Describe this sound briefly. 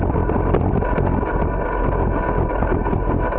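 Wind buffeting the microphone of a camera on a moving bicycle: a loud, steady low rumble, with frequent small rattles and knocks as the bike rolls over the path.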